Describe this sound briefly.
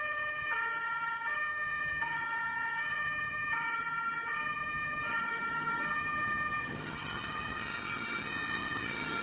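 Road traffic and an engine running close by.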